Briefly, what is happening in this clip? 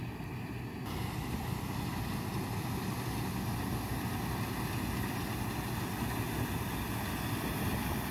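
TX34 combine harvester running while cutting wheat: a steady engine drone with the clatter of the header and reel.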